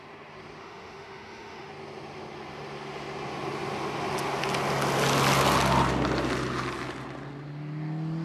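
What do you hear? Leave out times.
Rally cars driving past on the road one after another.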